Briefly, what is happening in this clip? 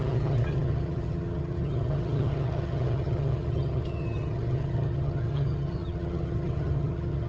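A party fishing boat's engine running steadily, a low drone that does not change in pitch, with scattered clicks and knocks from the deck.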